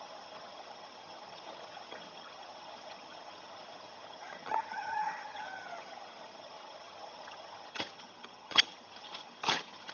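A rooster crows once around the middle. Near the end a knife chops through leafy plant stems in four sharp strikes, about one a second.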